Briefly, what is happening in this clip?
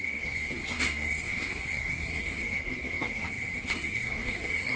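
Eating glass noodles: a metal fork and spoon clicking now and then against a plate, with chewing and noodles being sucked into the mouth. A steady high-pitched whine runs underneath throughout.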